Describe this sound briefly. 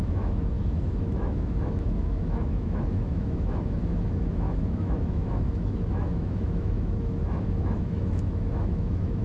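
Steady low rumble of an Airbus A320-200 cabin: engine and airflow noise with a steady hum running through it.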